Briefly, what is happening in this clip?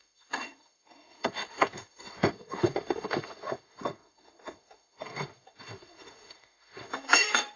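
Steel conduit legs knocking and clinking against a wooden chuck box as they are fitted into drilled holes, in a run of separate knocks and rattles.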